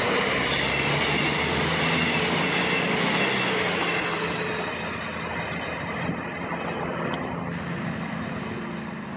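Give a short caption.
CrossCountry Voyager diesel multiple unit running through the station.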